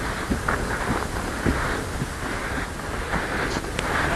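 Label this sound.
footsteps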